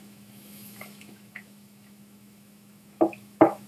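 A man sipping whisky from a glass, then faint wet mouth sounds as he tastes it, with two short, louder wet mouth sounds near the end.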